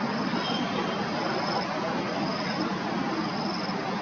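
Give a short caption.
Steady outdoor background noise.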